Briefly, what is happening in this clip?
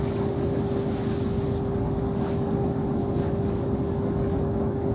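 Steady running noise inside a DB ICE train cabin as the train rolls slowly onto a train ferry: a constant hum over a low rumble.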